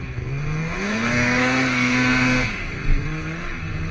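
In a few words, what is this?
snowmobile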